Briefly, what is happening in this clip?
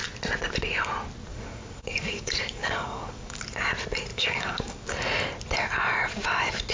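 A person whispering close to the microphone in short phrases, with small clicks between them.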